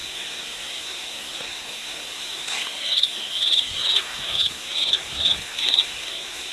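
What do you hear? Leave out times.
Crickets chirping.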